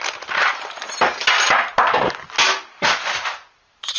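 Canvas backpack being packed and handled at close range: rustling fabric and a run of sharp knocks and clatters as gear is pushed into it, dying down to quieter rustles near the end.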